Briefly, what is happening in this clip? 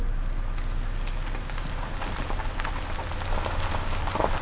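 Vehicle engine idling with a steady low hum.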